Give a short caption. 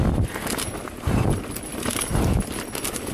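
Mountain bike ridden fast down a rough dirt singletrack: a steady rattle of the bike over the ground.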